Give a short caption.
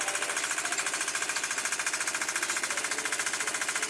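Small long-tail boat motor running steadily under way: a loud, rapid, even chatter of exhaust pulses.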